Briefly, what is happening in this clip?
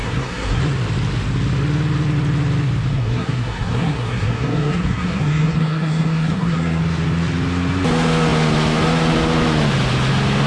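Two-stroke jet ski engine running, revving up and dropping back several times.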